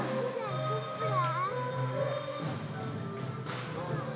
Manlleu, Barcelona, España - Revetlla de Sant joan